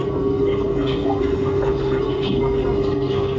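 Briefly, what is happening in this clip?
A passenger boat's engine running steadily under way, a constant low drone, with water washing along the hull.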